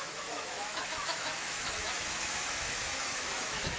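A group of people's voices and laughter, not clearly worded, over a steady hiss.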